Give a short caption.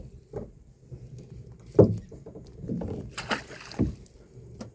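Hoops and mesh of a fyke net knocking and scraping on the boat's metal gunwale as the trap is paid out over the side: irregular thuds and rattles.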